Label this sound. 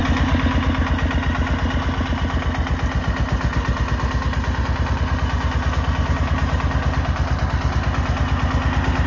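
truck engine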